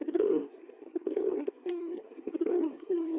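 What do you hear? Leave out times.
A flock of feral pigeons (rock doves) cooing: low, rolling coos from several birds, one after another and overlapping.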